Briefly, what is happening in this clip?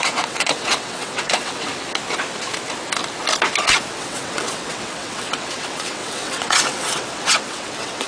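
Scissors snipping through a ruled cardstock index card.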